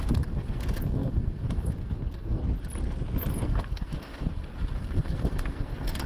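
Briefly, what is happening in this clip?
Mountain bike riding down a dirt singletrack.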